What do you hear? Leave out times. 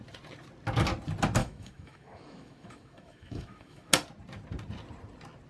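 Plastic hard-drive caddy being handled and pressed into a desktop PC's metal chassis, with cables being handled: irregular clicks and knocks, a few of them louder.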